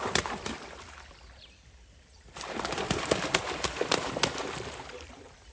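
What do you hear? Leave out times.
Ducks bathing in pond water, splashing and beating their wings on the surface in two bouts.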